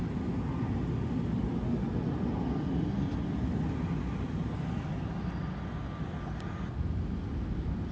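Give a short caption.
Engine noise of an aerobatic airplane flying overhead.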